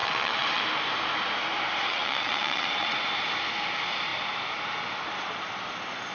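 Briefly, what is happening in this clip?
Airbus A320 jet engines at low thrust as the airliner taxis past, a steady rush with a thin high whine.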